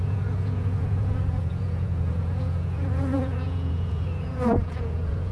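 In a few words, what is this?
honey bees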